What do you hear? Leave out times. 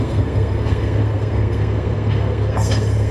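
Interior sound of a 2011 NABI 416.15 transit bus with a Cummins ISL9 inline-six diesel, heard from on board as the bus runs in service.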